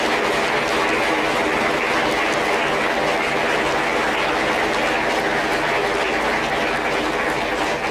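Audience applauding, a dense steady clapping that slowly fades and thins out into separate claps near the end.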